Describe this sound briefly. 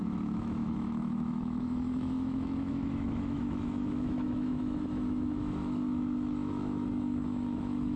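Briggs & Stratton LO206 single-cylinder four-stroke kart engine at race pace, heard onboard from the driver's seat, its pitch rising and falling with the throttle.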